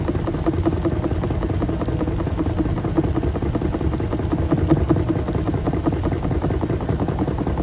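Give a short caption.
Electric spin dryer for delicate laundry running at speed: a steady motor hum with a fast, even vibration as the drum spins the water out of the wet items.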